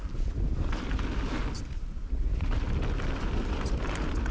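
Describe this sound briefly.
Wind buffeting the helmet-camera microphone and mountain-bike tyres rolling over a dirt trail at speed, with irregular knocks and rattles from the bike over bumps and jumps.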